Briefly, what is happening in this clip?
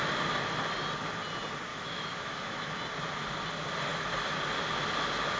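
Paragliding variometer beeping in rapid short pulses.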